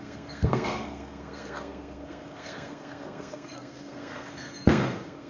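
Wooden rolling pin rolling out pizza dough on a floured work table: soft rubbing and rolling, with two knocks, one about half a second in and one near the end, over a steady low hum.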